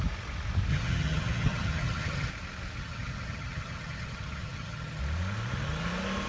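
Off-road 4x4 engine running at low revs with a low rumble, then revving up steadily for about two seconds near the end.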